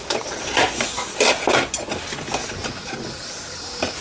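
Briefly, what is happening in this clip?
Scattered light clicks and knocks in a small room.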